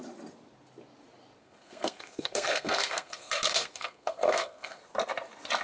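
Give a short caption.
Wooden spoon scraping and knocking in a metal saucepan, and stones clinking onto a china plate as soup is spooned out, in repeated bursts of clatter with short pauses.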